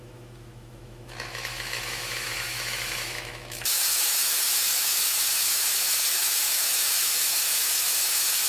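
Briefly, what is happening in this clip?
Angle drill boring a pilot hole into a broken half-inch bolt for a screw extractor. It runs in short spells with clicks and knocks between them.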